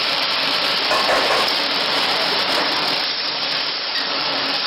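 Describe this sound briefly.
Steady hiss of prawn gravy cooking in an aluminium kadai over a gas burner, while a metal spatula stirs it.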